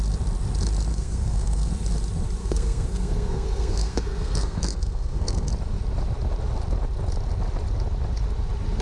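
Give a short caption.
Heavy wind rumble on a GoPro's microphone riding at racing speed in a bicycle race pack, with road and bike noise and scattered high clicks.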